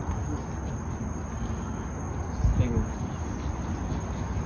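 Night-time crickets trilling in one steady, continuous high tone, with a soft low bump a little past halfway.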